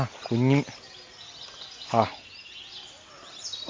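A man's voice in three short utterances, with a quiet outdoor background between them.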